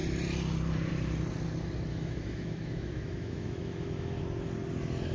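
An engine running steadily with an even, low hum.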